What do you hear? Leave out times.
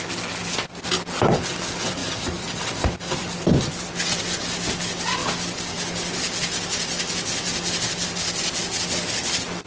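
Wooden rolling pin and kitchen utensils handled on a wooden rolling board: light rubbing and scattered ticks, with about four sharper knocks as things are set down.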